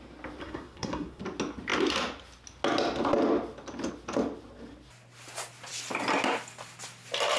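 Veritas surface clamps being handled on a dog-hole workbench: scattered clinks and knocks of metal clamp parts against the bench top and each other, with a board set down among them.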